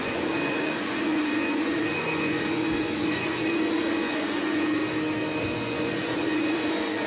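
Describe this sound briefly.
ProTeam commercial upright vacuum cleaner running steadily as it is pushed over carpet.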